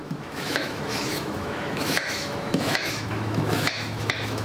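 Kitchen knife slicing a white onion on a wooden cutting board, the blade knocking on the board now and then. A low steady hum comes in about three seconds in.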